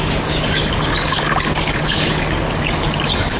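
Hot water poured faintly and steadily from a kettle into small glass teapots.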